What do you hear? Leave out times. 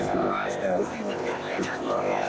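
Dense chatter of a large crowd of diners, many voices talking at once at a steady level.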